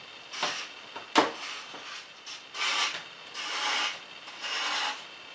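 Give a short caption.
Black felt-tip marker scratching across paper in a run of drawing strokes. Faint short strokes come first.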